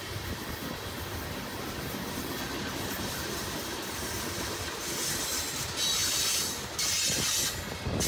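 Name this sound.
freight train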